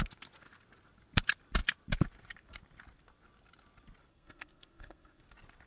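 Spring-loaded solder sucker being cocked and fired while desoldering capacitors from a circuit board: a string of separate sharp clicks and snaps, the loudest cluster between about one and two seconds in, then fainter small clicks.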